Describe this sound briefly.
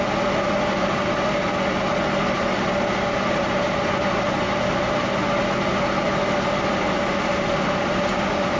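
Steady mechanical hum with several steady tones, unchanging throughout, from a running motor or fan.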